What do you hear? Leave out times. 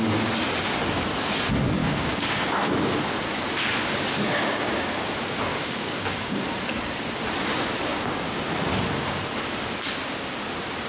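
Steady hiss of room and microphone noise.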